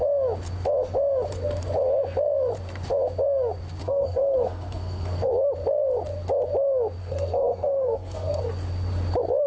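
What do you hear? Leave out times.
Spotted dove giving its low repeated 'gù' coo.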